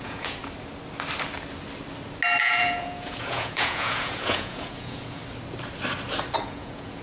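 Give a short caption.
Small porcelain tea cups clinking as they are handled and set down on a tea tray.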